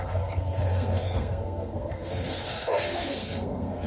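A goat's long, hissy breath or snort close to the microphone, starting about two seconds in, with a short knock near its end.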